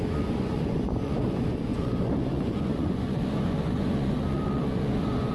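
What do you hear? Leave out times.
Heavy crane's diesel engine running steadily at a constant speed, a low, even drone with a steady hum in it.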